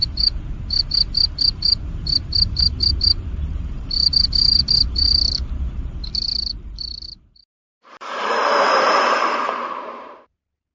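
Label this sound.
cricket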